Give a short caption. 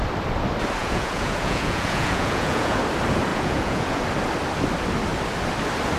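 Ocean surf breaking and washing up a sand beach, a steady rush of waves, with wind buffeting the microphone.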